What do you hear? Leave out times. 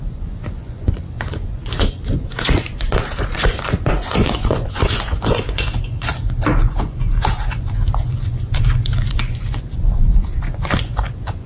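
Slime being stretched, pulled and squished by hand, the sticky slime giving off quick crackling pops and snaps as it tears and unsticks.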